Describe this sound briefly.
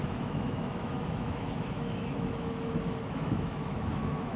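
MRT train running through a tunnel, heard from inside the leading car: a steady low rumble of the train in motion.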